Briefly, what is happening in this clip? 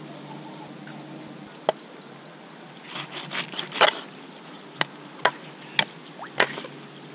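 Water trickling and splashing as a plucked duck is handled and cut at the water's edge.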